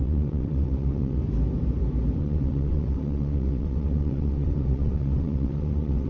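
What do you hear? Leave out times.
Steady cabin noise inside an Airbus A319-131 airliner: an even, low rumble from its engines and the air around the fuselage, with no change in power.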